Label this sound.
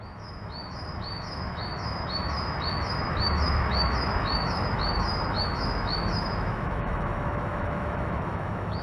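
songbird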